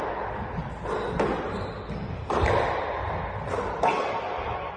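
Squash ball struck by rackets and hitting the court walls during a rally: about six sharp cracks at uneven gaps, each ringing briefly in the enclosed court.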